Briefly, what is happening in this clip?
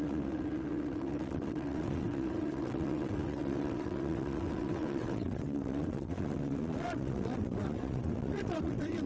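1986 Kawasaki GTR1000 Concours inline-four engine under hard acceleration through the gears.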